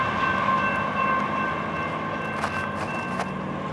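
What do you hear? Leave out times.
Union Pacific coal train's hopper cars rolling past on the rails with a clickety-clack and a steady high wheel squeal.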